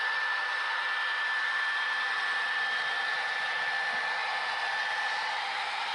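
Model freight train cars rolling along the track close by: a steady whirring rush of wheels on rails with a steady high whine running through it.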